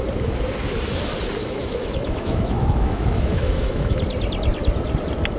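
Natural outdoor ambience: a steady high-pitched insect trill over a low, uneven rumble, with a quick run of faint chirps about three and a half to four and a half seconds in and a single sharp click just before the end.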